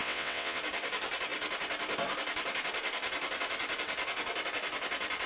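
Steady static hiss with a fast, even flutter, and a faint short sound about two seconds in.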